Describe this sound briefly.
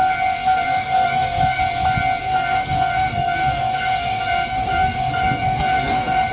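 A Japanese level-crossing warning bell keeps ringing while a Tobu Ryomo limited express electric train pulls out of the station and passes.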